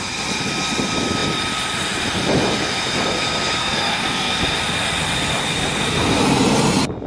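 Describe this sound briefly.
F-35B Lightning II's F135 jet engine running at taxi power: a steady high whine over a rushing noise.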